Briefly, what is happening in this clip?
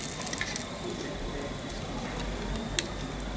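Soldering a switch's terminals with an electric soldering gun and paste flux: a crackling hiss as the hot tip melts solder and flux, broken by a few sharp clicks of the parts and tools being handled.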